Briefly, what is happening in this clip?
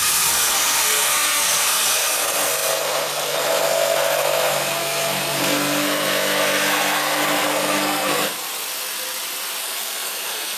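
Power saws cutting pallet wood.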